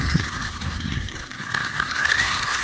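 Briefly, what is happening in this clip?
Battery-powered toy race car lapping a bendable plastic track, its small electric motor and gears whirring steadily.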